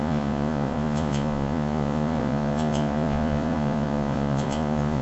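Three pairs of quiet computer-mouse clicks, a couple of seconds apart, over a steady low electrical hum.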